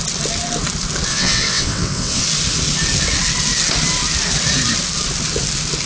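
Wood fire crackling under a flatbread griddle, with one sharp pop a little past halfway and a smaller one near the end.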